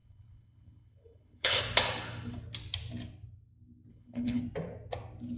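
Click-type torque wrench ratcheting and clicking as the air-cleaner backing plate bolts are torqued down to spec: a sudden group of sharp clicks about one and a half seconds in, and another group near the end.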